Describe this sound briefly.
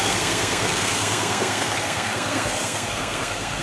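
Steady wash and splash of floodwater churned up by motorbikes wading along a flooded road, with a motorbike engine running underneath.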